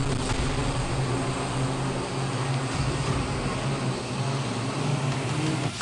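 Airspeeder electric flying racing car in flight, its multirotor propellers giving a loud, steady buzzing hum with a constant low tone.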